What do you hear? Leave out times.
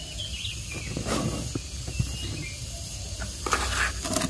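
Hands scooping and pressing loose, fibrous potting medium into an enamel bowl: irregular soft rustles and crunches at uneven intervals.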